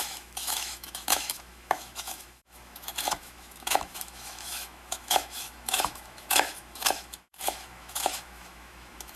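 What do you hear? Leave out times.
Chef's knife slicing grilled pork on a wooden cutting board.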